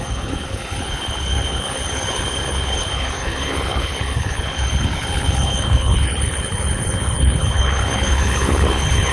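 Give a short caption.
Hirobo Lepton EX radio-controlled helicopter in flight: the steady high whine of its electric motor and drivetrain with the whir of the rotor blades.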